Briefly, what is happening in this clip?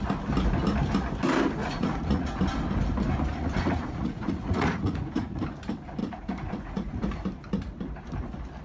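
A room and its contents rattling and creaking as an earthquake shakes the building, over a steady low rumble, with a few sharper knocks.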